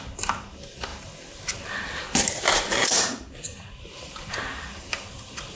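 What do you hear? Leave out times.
Momentary toggle switches being pushed by hand into an acrylic front panel and circuit board: scattered plastic clicks and short scraping rubs, with a few louder click-and-scrape moments.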